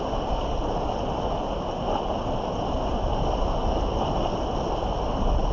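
Steady rushing noise of the river flowing past, mixed with wind rumbling on the microphone, and faint steady high tones above.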